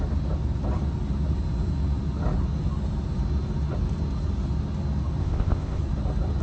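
Steady low rumble of the Disneyland Monorail train running along its beam, heard from inside the front nose cab.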